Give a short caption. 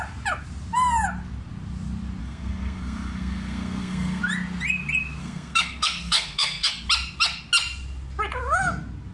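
Rose-ringed (Indian ringneck) parakeet calling: short gliding chirps and whistles, a quiet spell.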